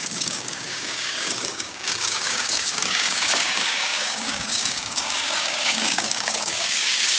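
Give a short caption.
1:64-scale Hot Wheels die-cast cars (a Chrysler 300C and a Ferrari GTO) rolling down a gravity race track: a hissing, rattling roll with many small clicks.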